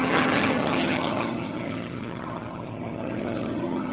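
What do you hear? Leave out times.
Hawker Fury biplane's supercharged Rolls-Royce Kestrel V-12 engine and propeller running in flight overhead, the engine note sliding down and back up in pitch as the aircraft manoeuvres.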